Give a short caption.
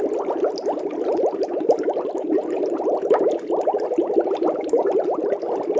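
Aquarium water bubbling steadily: a dense, unbroken stream of small bubbles popping and gurgling.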